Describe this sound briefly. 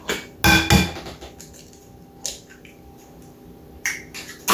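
Eggs being cracked against a ceramic mixing bowl.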